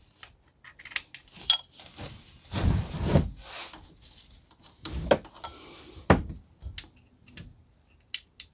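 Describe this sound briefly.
Scattered metallic clinks and taps of a T50 Torx bit and tool against engine parts, with rustling of gloved hands, as it is groped into place on the drive belt tensioner bolt of a Ford 2.0 TDCi engine. A few of the clinks ring briefly.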